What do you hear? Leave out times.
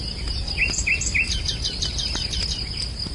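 Insects trilling steadily in a high, unbroken band, with scattered short bird chirps.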